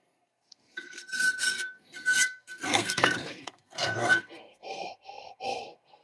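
Short rasping, scraping strokes of metal on the weld-repaired cast iron vise casting, about ten in a row, with the casting ringing faintly on the heavier early strokes. The later strokes are shorter and more evenly spaced.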